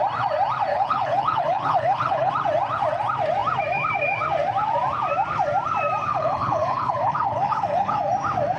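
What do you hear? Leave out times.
Emergency vehicle sirens.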